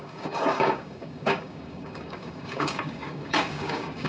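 A metal colored-pencil tin being opened by hand: light knocks and rustling handling noise, with a sharp click about one and a half seconds in and a louder one near three and a half seconds.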